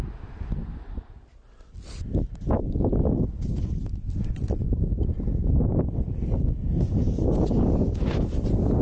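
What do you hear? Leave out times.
Loud, gusty wind buffeting the phone's microphone, with crunching footsteps on snow and rock under it.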